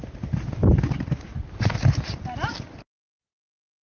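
Horses' hoofbeats on turf as they canter past, with the heaviest strikes about one and two seconds in; the sound cuts off suddenly about three seconds in.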